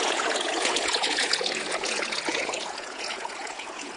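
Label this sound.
stream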